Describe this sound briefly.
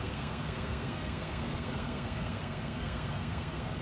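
Steady rush of airflow around the cockpit of a Schweizer SGS 2-33A glider gliding in on approach with no engine, a heavy low rumble of wind buffeting throughout, with a few faint ticks.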